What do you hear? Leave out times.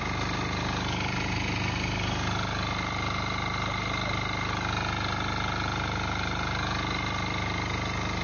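WEIMA walk-behind tractor's single-cylinder diesel engine running as it pulls a trailer.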